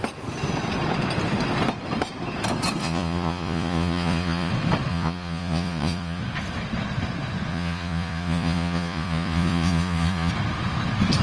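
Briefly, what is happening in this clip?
Narrow-gauge diesel-hauled train rolling past and away, its wheels clicking over the rail joints with a steady running rumble. Scattered sharp clicks and knocks ride on top of the rumble.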